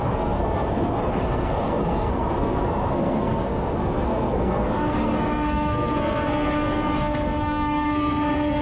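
Passenger train running at speed through a tunnel, its wheel and track noise loud and steady, heard from an open coach window. About four and a half seconds in, a train horn sounds one long steady note lasting about four and a half seconds, ending as the train comes out of the tunnel.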